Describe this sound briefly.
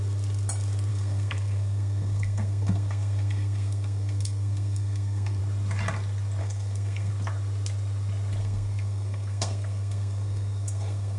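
Food frying in hot oil.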